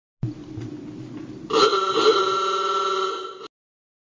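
An antique car's horn sounding: a quieter raspy buzz first, then about two seconds of loud, raspy, steady honk that cuts off suddenly.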